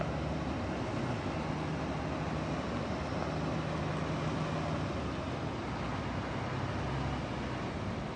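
1997 Mack RD690S concrete mixer truck's diesel engine running steadily as the truck drives slowly and turns.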